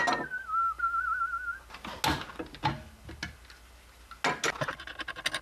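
A person whistling one wavering note, then knocks and clatter as a clamp is taken off and a spring clamp is set on a brass sheet on the drill press table, ending in a quick run of small clicks.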